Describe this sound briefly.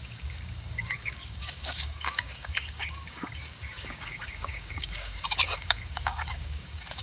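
Scattered small clicks and rustles of hands tying up a mud crab with string in wet mud, over a steady low rumble.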